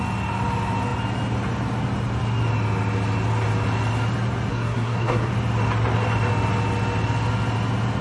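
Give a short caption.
Hydraulic excavator's diesel engine running steadily under load, with a steady whine above it and scattered knocks and crunches of concrete and steel being broken down in demolition.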